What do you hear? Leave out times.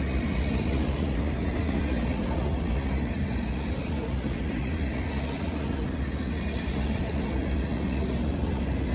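Freight train cars, tank cars and covered hoppers, rolling past close by: a steady rumble of steel wheels on the rails.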